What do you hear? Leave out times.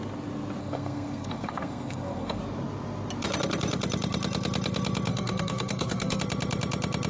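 Hydraulic rock breaker on a Tata Hitachi Shinrai excavator hammering its chisel into the trench floor in a fast, even stream of blows.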